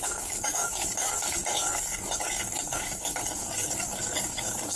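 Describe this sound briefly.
Metal spoon stirring and scraping black mustard, ajwain and fenugreek seeds as they dry-roast in a kadhai, with the seeds rattling across the pan. The scrapes and clicks come quickly and unevenly.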